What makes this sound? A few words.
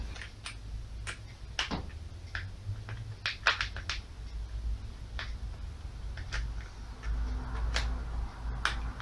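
electric screwdriver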